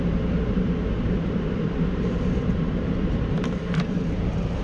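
Semi-truck diesel engine idling steadily, a low rumble heard from inside the cab.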